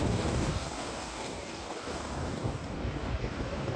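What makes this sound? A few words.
wind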